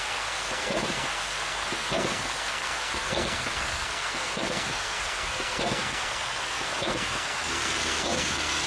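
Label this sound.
waterfall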